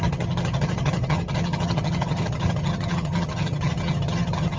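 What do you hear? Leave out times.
Mercury Racing outboard engine running at idle just after being started, with a couple of brief rises in revs.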